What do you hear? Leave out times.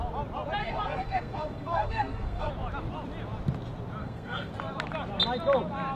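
Players' voices calling and shouting across a football pitch.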